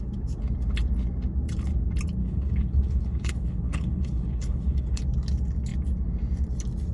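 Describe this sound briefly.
Close-up chewing and crunching of a crisp fried taco shell: many small crackles.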